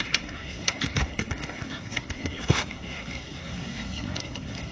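Scattered sharp clicks and knocks, about half a dozen at uneven intervals, over a faint steady background hiss.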